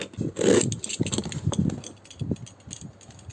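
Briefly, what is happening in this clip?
A taped cardboard parcel box being handled and opened by hand: irregular scraping, knocking and tearing of packing tape.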